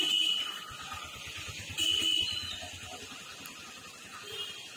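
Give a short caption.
People talking.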